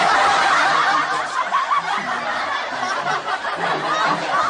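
A group of people laughing, many voices overlapping, starting abruptly and going on steadily.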